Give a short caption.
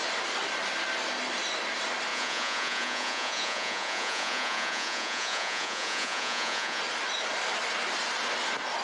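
Coal train of hopper cars rolling past close by: a steady rumble of steel wheels on the rails, with occasional clicks and brief high wheel squeaks.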